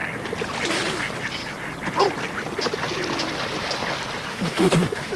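A man laughing hard: breathy, uneven bursts of laughter.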